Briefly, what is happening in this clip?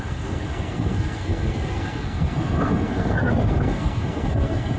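A motor vehicle driving along a dirt road.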